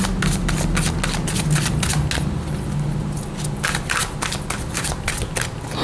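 A deck of tarot cards being shuffled by hand: a quick run of crisp card snaps and flutters, a short pause a little past halfway, then more shuffling near the end.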